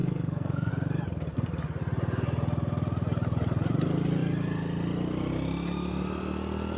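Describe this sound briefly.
Honda Astrea Grand motorcycle's small four-stroke single-cylinder engine under way, heard from the rider's seat.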